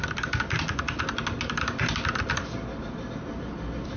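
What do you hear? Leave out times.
Typing on a Noir N1v2 mechanical keyboard: quick key clacks in bursts, with short pauses between them.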